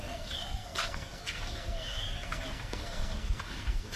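Footsteps of someone walking on a concrete bridge, with low wind rumble on the microphone. Behind them a short rising-and-falling call repeats about twice a second, and a few brief high chirps come through.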